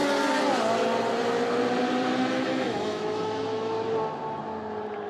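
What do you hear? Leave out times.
A Ferrari 458's V8 and a snowmobile accelerating hard from a standing start.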